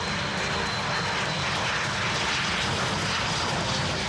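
Aero L-39 Albatros jet trainers, each with a single turbofan, running at takeoff power as they roll down the runway: a loud, steady rushing jet noise with a thin high whine.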